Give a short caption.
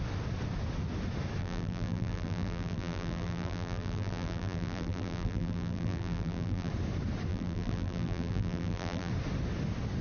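Wind and road noise of a moving car, picked up by an action camera mounted on the car's outside: a loud, steady rumble with a faint high whine above it.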